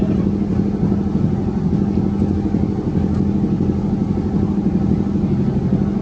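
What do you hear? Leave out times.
An engine running steadily at a constant speed, a droning hum that does not change.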